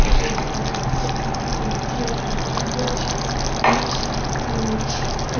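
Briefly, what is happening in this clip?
Steady low sizzling hiss of food cooking in a pan on the stove, over a steady low hum.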